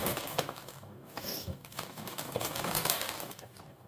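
Small plastic zip-lock bags of diamond painting drills being handled and shuffled, crinkling with many small irregular clicks.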